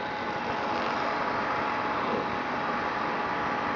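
Steady hissing background noise with a faint, steady high hum running under it.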